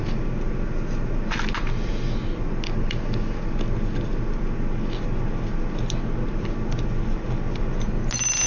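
Light clicks and taps of small M3 screws and nuts being fitted by hand into a plastic switch housing, with a short, bright metallic clink just before the end.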